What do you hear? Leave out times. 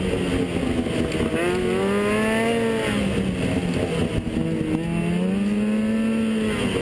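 Ski-Doo XP 600 SDI two-stroke snowmobile engine, fitted with an aftermarket Dynoport pipe and Big Core Barker exhaust, running down a trail. Its pitch drops and climbs back several times as the throttle is eased and reopened.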